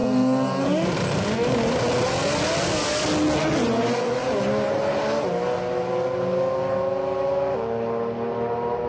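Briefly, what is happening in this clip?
Two drag racing cars' engines: a fast, even popping while held on the line.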